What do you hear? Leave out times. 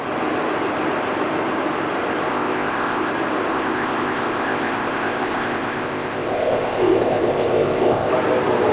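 John Deere self-propelled forage harvester chopping grass, heard steady and fairly distant, with its tractor and silage wagon running alongside.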